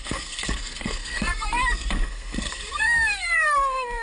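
Alpine slide sled running down its fibreglass track, clattering over the track joints with a low rumble of wind on the microphone. Near the end a rider's voice gives a long, high, falling cry.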